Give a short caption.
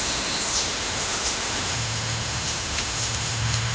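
A few soft rustles and clicks as a dead bird's carcass is picked apart by hand, over a quiet outdoor background.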